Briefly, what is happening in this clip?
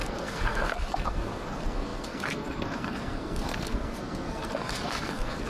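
Wading through shallow seawater in rubber boots: irregular sloshing and splashing of water around the feet and hands, with water dripping off a wet glove, over a steady low rumble.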